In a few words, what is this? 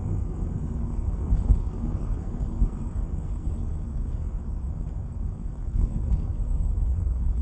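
car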